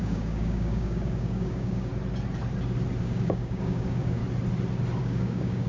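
Steady low hum and hiss of a commercial kitchen, with a single short clink about three and a half seconds in.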